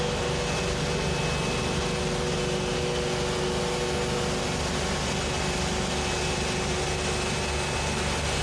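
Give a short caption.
Wood-plastic composite profile extrusion line running: a steady machinery whir and hiss with a couple of unchanging hum tones, no strokes or breaks.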